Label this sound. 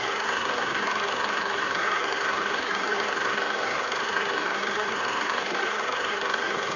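film projector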